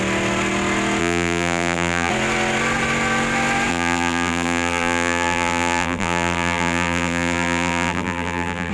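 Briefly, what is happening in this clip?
Race car's V8 engine heard from inside the cockpit under hard acceleration.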